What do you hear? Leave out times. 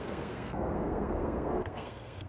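Steady rushing ambience like wind and surf, with a faint held low drone.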